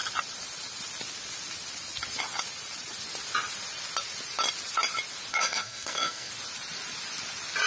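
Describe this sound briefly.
Vegetables sizzling in a wide black metal pan while a metal slotted skimmer stirs them, with repeated short scrapes and clinks of the skimmer on the pan.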